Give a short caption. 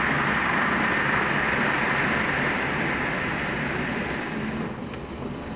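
Electric express train running at speed through the Seikan Tunnel: a loud, steady rushing rumble from the cab.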